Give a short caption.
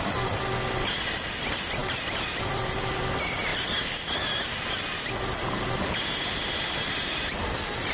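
Proxxon MF70 micro mill, driven by a brushless outrunner motor, milling an aluminium plate: loud.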